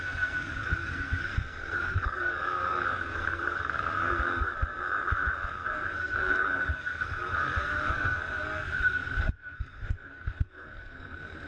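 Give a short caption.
Motocross bike engine heard from the rider's helmet, revving up and down repeatedly through the gears and corners, with wind on the microphone.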